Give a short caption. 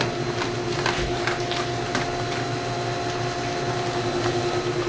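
A steady machine hum with a strong single tone runs throughout.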